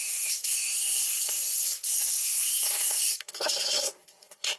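Angle grinder grinding the edge of a 6 mm steel plate flange: a loud hiss with a steady whine, in three passes that break briefly about half a second and two seconds in, stopping a little past three seconds. Two short, harsh scraping sounds follow near the end.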